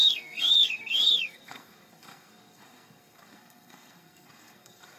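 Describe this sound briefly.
Reining horse loping on soft arena dirt, its hoofbeats coming at an even pace throughout.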